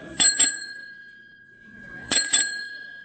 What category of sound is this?
Sound effects > Objects / House appliances